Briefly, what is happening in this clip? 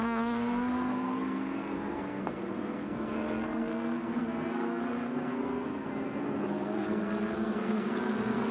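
GT3 race cars accelerating on the circuit, several engines heard at once, their pitch rising slowly as they pull through the gears.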